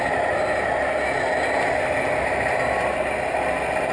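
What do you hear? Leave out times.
Radio-controlled model heavy-haul truck and its multi-axle low-loader trailer rolling slowly past, with a steady motor and gear whir.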